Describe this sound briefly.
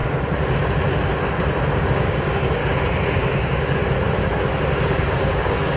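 Freight train rolling past: a steady rumble of rail cars on the track.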